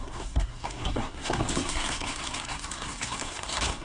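Packaging crinkling and rustling as a sealed box of trading cards is unwrapped and opened and its foil packs are pulled out, with a low bump at the start and another near the end.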